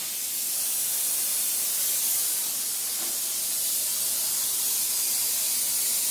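Oxyhydrogen (HHO) torch flame hissing steadily. It starts abruptly with a short pop as the torch comes on.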